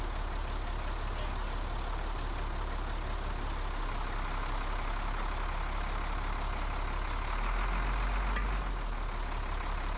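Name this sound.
truck engine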